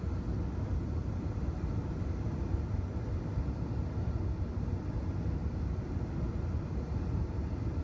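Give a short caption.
Airbus A320 cabin noise heard from a window seat beside the wing in flight: the steady, deep rush of the jet engines and airflow, unbroken throughout.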